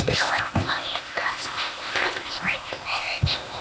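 A girl whispering close to the microphone, in short breathy phrases.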